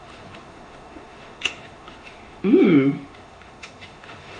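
Scattered light clicks and taps of a utensil being handled over a plate of seafood boil, with a short wordless voice sound, its pitch dipping then rising, about three seconds in.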